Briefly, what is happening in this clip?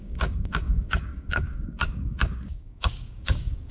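Hatchet striking small wooden logs and crosspieces.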